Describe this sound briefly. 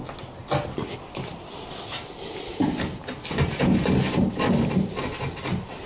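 Wood chisel paring and scraping thin shavings out of a hinge rebate in a wooden door frame, in short repeated rubbing strokes.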